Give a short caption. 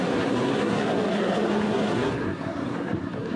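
Outboard motor on an aluminium jon boat running steadily under way.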